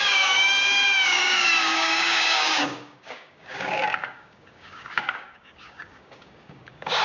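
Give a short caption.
Makita XSH06 two-battery cordless 7 1/4-inch circular saw ripping full depth through pressure-treated 4x4, its motor pitch sagging and wavering under load.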